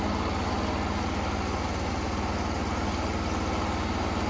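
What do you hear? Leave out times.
Small engine idling steadily with an even, unchanging hum.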